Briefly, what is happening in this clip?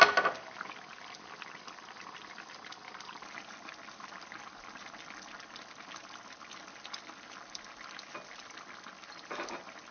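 Spicy Korean chicken stew (dakbokkeumtang) simmering and bubbling in a stainless steel pan, a steady bubbling hiss.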